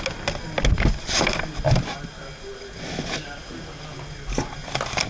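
Handling noise from a handheld camera being moved about: a run of sharp knocks and clicks, the loudest about half a second in and another near the end, with rustling between.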